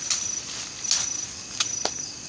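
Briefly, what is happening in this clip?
Footsteps and rustling on the forest floor beside a tarp shelter.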